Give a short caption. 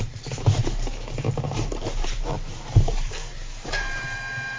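A cardboard trading-card box being handled, with light scrapes, taps and rustles as its lid is worked loose and lifted off, over a steady low hum.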